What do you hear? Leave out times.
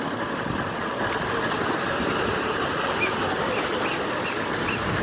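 Steady wash of water and wind around a kayak being paddled.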